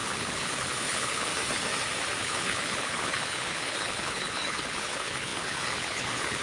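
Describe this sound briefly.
Steady hiss of heavy rain on a road, with traffic splashing through standing water.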